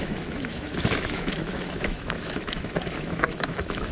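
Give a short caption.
Mountain bike riding fast down a dirt woodland singletrack: steady tyre rumble on the soil, with frequent sharp knocks and rattles from the bike as it goes over bumps and roots.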